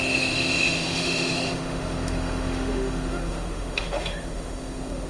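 Wood lathe running with a steady low hum while a thin parting tool cuts a tenon on the spinning waste block, giving a high-pitched scraping whine that stops about one and a half seconds in. The lathe keeps humming afterwards, with a couple of light clicks.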